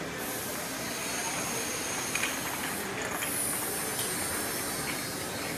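Glass bottle washing machine and its bottle conveyor running: steady machine noise with a hiss, and a few light clicks about two to three seconds in.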